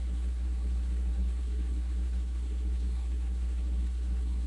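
Steady electrical mains hum, a low drone with a ladder of steady overtones over faint hiss, unchanging throughout.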